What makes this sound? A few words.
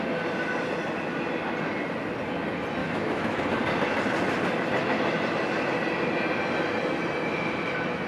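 freight train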